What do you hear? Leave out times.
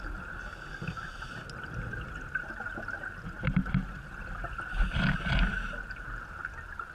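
Underwater audio of scuba divers breathing on regulators.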